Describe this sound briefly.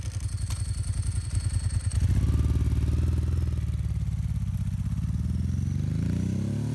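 Ducati 749 motorcycle's L-twin engine pulling away and accelerating, with the rattle of its dry clutch.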